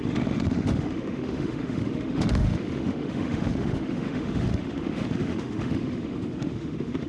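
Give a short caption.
Heavy wind rumble buffeting the microphone while moving fast along a gravel road, with many crackles and knocks from gravel under the wheels and handling of the camera.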